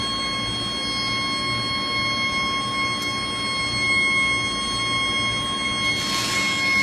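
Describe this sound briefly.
Steady high-pitched whine of a foundry induction furnace holding a melt of ductile iron.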